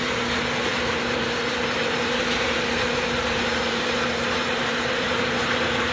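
Model trains running around their track loops: a steady whir and rattle of the small motors and wheels on the rails, over a steady hum.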